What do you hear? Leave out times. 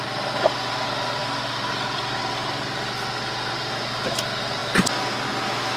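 Steady mechanical hum from a running appliance.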